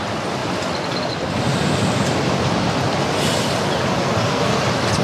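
Sea waves washing steadily with some wind, getting slightly louder about one and a half seconds in.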